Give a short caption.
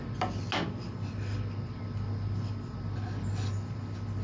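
Mitered plywood picture-frame pieces knocked and set down on a table saw's metal top.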